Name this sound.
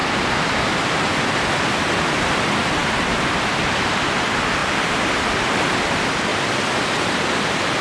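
surf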